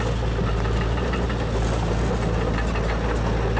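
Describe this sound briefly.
Large RC Caterpillar hydraulic excavator running, a steady low drone of its motor and hydraulic pump with a thin high whine above it, and scattered short clicks of stones as the arm works.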